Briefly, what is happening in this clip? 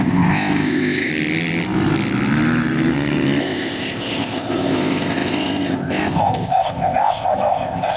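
Motocross dirt bike engines revving up and down as the bikes race over the track.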